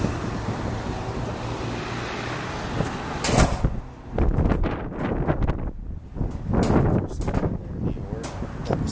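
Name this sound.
road traffic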